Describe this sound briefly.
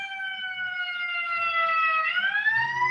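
An emergency-vehicle siren wailing. Its pitch falls slowly.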